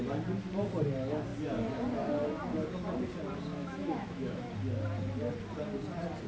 Ribniška ulica, Maribor, Slovenia - corners for one minute
one minute for this corner: Ribniška ulica 9
24 August 2012, 20:53